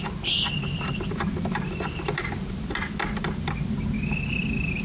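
A string of small sharp clicks and ticks as a large-format field camera is handled and adjusted on its tripod, the two loudest near the middle. Thin high whistling tones come and go, one held for over a second near the end.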